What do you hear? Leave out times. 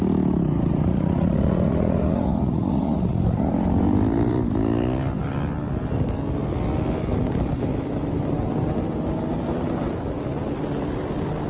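Single-cylinder four-stroke dirt bike engine, a turbocharged Yamaha YZ450F, running at road speed and revving up and down through the gears, with heavy wind rush over the microphone.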